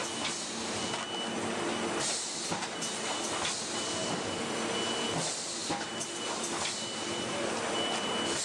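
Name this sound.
filling machine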